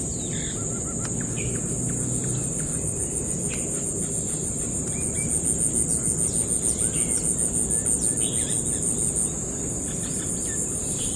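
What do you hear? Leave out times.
Steady high-pitched insect chirring, a fast pulsing trill that goes on without a break, with scattered short bird chirps over a low background rumble.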